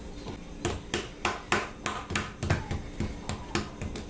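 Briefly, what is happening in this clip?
Dough being stirred in a mixing bowl.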